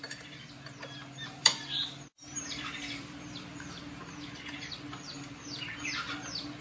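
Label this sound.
impact wrench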